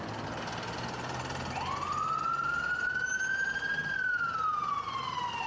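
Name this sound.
ambulance siren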